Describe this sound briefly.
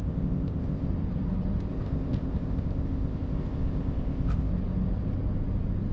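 Car interior noise.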